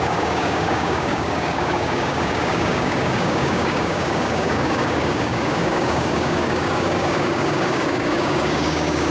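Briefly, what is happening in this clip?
Large farm tractors driving past one after another, their diesel engines running steadily.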